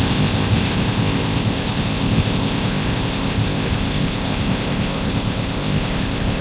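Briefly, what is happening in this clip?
Steady rush of water cascading over rocks in a stream.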